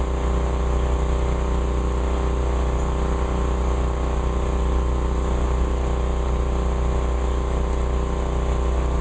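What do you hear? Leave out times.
A motor running steadily, a constant hum with a deep low rumble and an even hiss over it.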